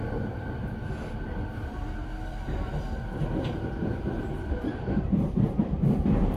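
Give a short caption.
Running sound inside a motor car of a JR East E217 series electric train.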